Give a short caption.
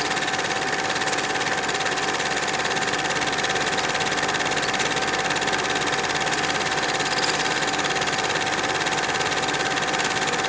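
Super 8 film projector running: a steady mechanical whirr with a constant whine, unchanging throughout.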